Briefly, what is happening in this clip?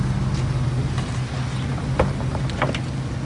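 A vehicle engine running with a steady low hum.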